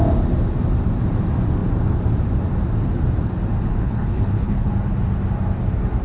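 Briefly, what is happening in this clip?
Supercharged 6.2-litre Hemi V8 of a stock 2016 Dodge Challenger SRT Hellcat at full throttle, heard from inside the cabin.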